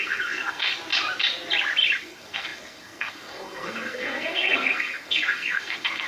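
Caged finches chirping and twittering in quick, overlapping runs of short high notes, with a brief lull about two and a half seconds in.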